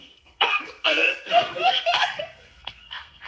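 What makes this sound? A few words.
laughter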